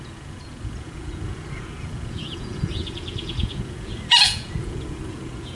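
Wild birds calling at a pond: faint chirps and a quick trill, then one short, loud, harsh call about four seconds in, over a low steady rumble.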